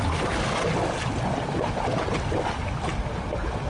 In the dock, Sound wave, Zoom H4n+ Rode NT4
New Taipei City, Taiwan, November 2011